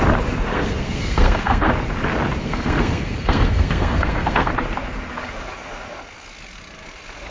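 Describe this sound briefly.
Full-suspension mountain bike rolling fast down rough dirt singletrack.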